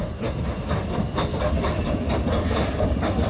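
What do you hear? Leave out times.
Hunslet Austerity 0-6-0 saddle-tank steam locomotive running slowly past close by, with a low rumble and a run of clicks and clanks from its wheels and motion, getting louder as it comes near.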